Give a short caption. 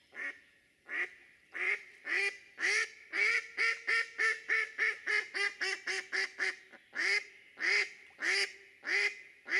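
Small birds singing faintly.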